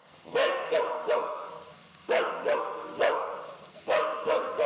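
A medium-sized tan dog barking repeatedly: about ten sharp barks in uneven bursts, some in quick pairs, starting about half a second in.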